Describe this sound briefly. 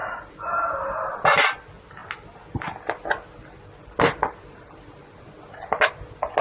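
Chicken meatball paste being scooped out of a plastic food-chopper bowl: a handful of sharp clicks and knocks against the plastic.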